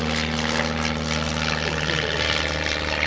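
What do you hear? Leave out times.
Piston engine of a light single-engine propeller airplane running steadily as it flies a low pass.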